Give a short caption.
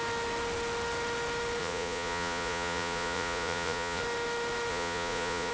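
Onboard audio of an electric RC plane's 1250kv brushless motor and propeller at full throttle: a steady high-pitched whine over heavy wind rush.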